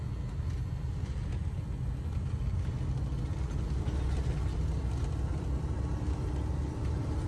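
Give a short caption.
Engine and road noise of a GMC motorhome under way, heard from inside the cab: a steady low drone.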